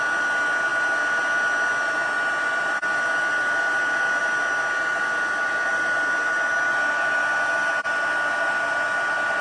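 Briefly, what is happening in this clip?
Handheld embossing heat tool blowing hot air with a steady, even hum, melting white heat embossing powder on a paper sentiment strip.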